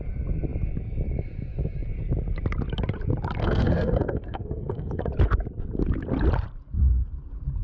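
Underwater camera sound: a steady low rumble of water against the housing, then a burst of bubbling and splashing from about two and a half to six and a half seconds in as the diver rises through a stream of air bubbles.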